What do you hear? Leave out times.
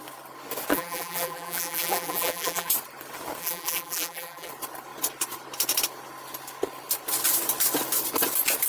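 Intermittent clicks, scrapes and rattles of hand tools and hard plastic as a pickup's third brake light housing is fitted and bolted onto the cab roof.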